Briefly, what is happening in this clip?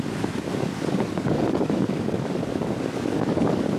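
Tropical-storm wind buffeting the microphone in irregular heavy gusts.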